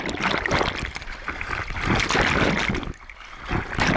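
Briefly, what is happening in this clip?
Water splashing and sloshing around a camera held by a swimmer, switching between muffled underwater rushing and splashes at the surface as it dips in and out.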